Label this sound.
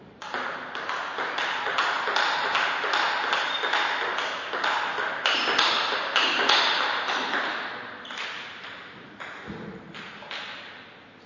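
table tennis ball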